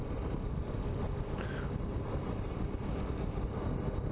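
Yamaha XTZ Ténéré 250 single-cylinder engine running steadily while riding, mixed with wind and road noise on the camera microphone.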